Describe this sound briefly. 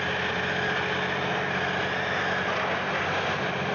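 Menck M260 cable crawler excavator's engine running steadily at a low, even pitch.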